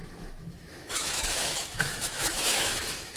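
Tissue paper rustling and crinkling as it is pulled back by hand from a packed jersey, starting about a second in and running for about two seconds.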